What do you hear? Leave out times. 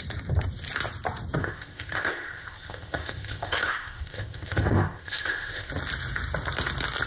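Hard blocks of Z-Athletic gym chalk crushed and crumbled in bare hands: a run of irregular crunchy snaps and cracks, with softer gritty crumbling of powder between them.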